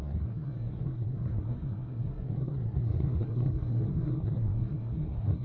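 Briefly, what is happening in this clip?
Loud, steady low rumble whose level flutters unevenly throughout.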